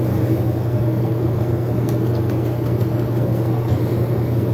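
A steady low motor hum with a few faint light clicks.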